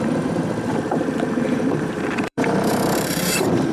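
Small boat outboard motor idling with a steady low hum as a flat-bottom aluminium boat creeps along. The sound drops out for an instant about two and a half seconds in, then a brief rustling hiss rises and peaks near the end.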